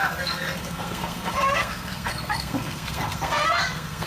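Newborn puppies squealing and whimpering, short high whines that bend up and down, with louder squeals about one and a half and three and a half seconds in.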